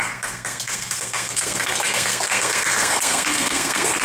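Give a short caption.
Audience applauding.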